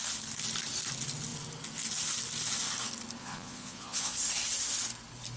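Plastic wrapping and bubble wrap crinkling and rustling in irregular crackles as a small gift is unwrapped by hand, over a low steady hum.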